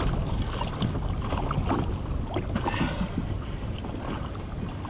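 Water sloshing and slapping against the hull of a small open boat on choppy water, with a low rumble of wind and a scattering of light knocks.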